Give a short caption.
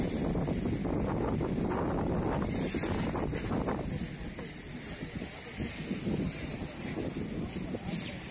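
Car-wash yard sound: people talking over a steady high hiss of water spray.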